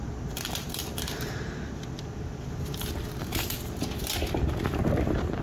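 A cat batting and pouncing on a caught cicada: scattered crinkly clicks and scrapes from paws, claws and the insect's dry body, in a cluster about half a second in and again from about two and a half to four and a half seconds in.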